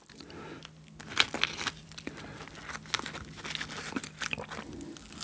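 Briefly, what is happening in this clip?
Close-miked eating of seasoned fried chicken: crunching bites into the coated chicken and continuous wet chewing.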